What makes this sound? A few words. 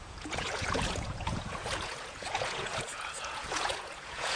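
wading footsteps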